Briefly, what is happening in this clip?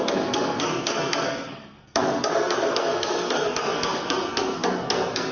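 Two hammers beating the sheet-steel front inner wing of a VAZ 2110, one striking and one held behind the panel as a dolly, to flatten stretched metal.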